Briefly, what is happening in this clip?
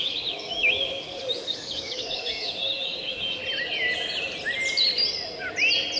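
Many birds chirping and twittering at once, a dense run of quick, high, overlapping notes.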